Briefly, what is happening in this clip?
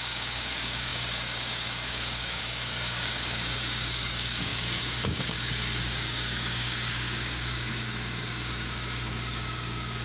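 Steam hissing out of a stovetop pressure cooker as its pressure is released by hand. The hiss starts suddenly and slowly weakens as the pressure inside drops.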